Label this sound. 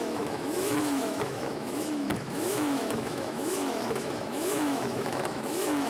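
car engine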